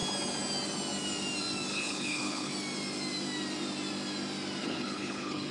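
Hoover DXA 48W3/1-80 washing machine running down at the end of its spin cycle: the motor and drum give a whine that falls steadily in pitch as the drum slows, over a steady low hum.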